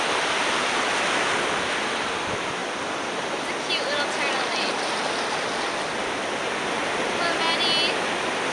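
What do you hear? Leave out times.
Surf washing up a sandy beach: a steady rush of waves with no pause. Short bits of a girl's voice come through a few times.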